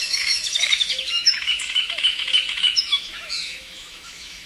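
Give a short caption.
Several songbirds singing together.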